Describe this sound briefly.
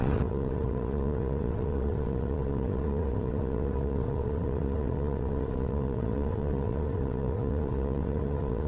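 Engine and road noise inside two twin-turbo V8 supercars, a Ferrari 488 GTB and a McLaren, pulling hard at well over 250 km/h in top gears, mixed together as a steady drone whose pitch rises slowly.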